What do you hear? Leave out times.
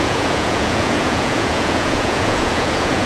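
Mountain stream water rushing over rocks, a steady even rush.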